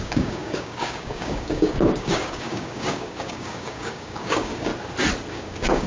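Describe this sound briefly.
Young Lab/hound mix puppy tumbling and rolling on carpet: scattered soft scuffs and breathy noises.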